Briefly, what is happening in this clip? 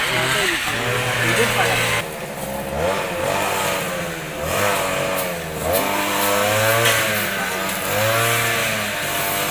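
A small engine runs throughout, its pitch rising and falling over and over, with people's voices underneath.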